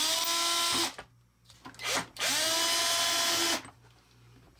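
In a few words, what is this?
power drill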